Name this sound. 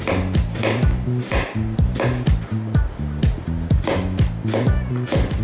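knife chopping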